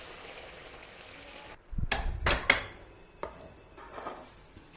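Mutton stock pouring into a kadai of sautéed masala paste with a steady sizzling hiss. About two seconds in it breaks off into a few sharp clanks of metal pot and ladle, followed by fainter knocks.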